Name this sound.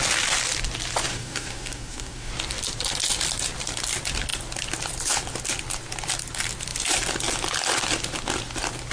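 foil wrapper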